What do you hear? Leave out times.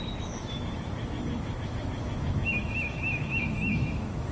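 Outdoor nature ambience of birds calling.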